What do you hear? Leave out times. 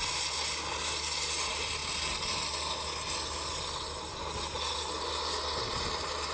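Thermal oxygen lance burning into a solid steel crusher shaft: a loud, steady hiss and rush of oxygen and burning steel, over a steady low hum.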